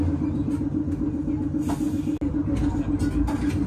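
A vintage Perley Thomas streetcar running along its track, heard from inside the car: a steady rumble of wheels and running gear under a constant low hum. The sound drops out for an instant a little past halfway.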